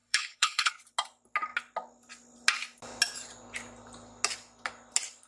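Metal spoon scraping out a plastic food processor bowl and knocking against a mixing bowl while stirring salsa: a run of irregular clinks and knocks.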